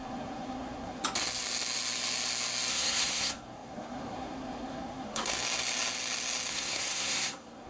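Flux-core wire-feed welder arc crackling in three welds of about two seconds each on steel grating, with a steady hum between the welds.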